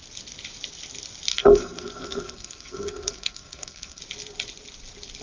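Underwater sound picked up by a pole-mounted camera: a steady crackle of faint clicks, with one loud knock about one and a half seconds in followed by a short hum that dies away.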